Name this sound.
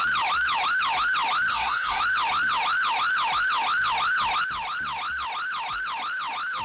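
siren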